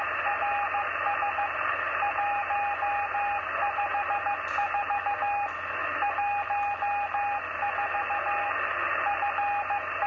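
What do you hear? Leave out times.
Morse code (CW) signal received in upper sideband on 27.005 MHz by an Icom IC-706MKIIG transceiver: a single mid-pitched tone keyed on and off in dots and dashes over steady band hiss, a CQ DX call from a station on the 11-metre CB band.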